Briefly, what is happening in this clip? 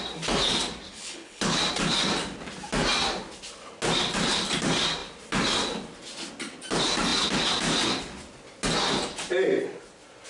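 Gloved punches and elbow strikes landing on a hanging heavy bag: rapid combinations of heavy thuds in bursts of several hits, with short pauses between the bursts.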